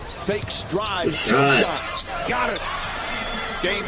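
Basketball game broadcast audio: a ball being dribbled on the hardwood court under a TV commentator's voice.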